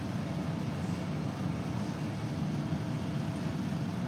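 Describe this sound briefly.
Steady low hum and rush of supermarket refrigeration and ventilation in front of a refrigerated juice case, unchanging throughout.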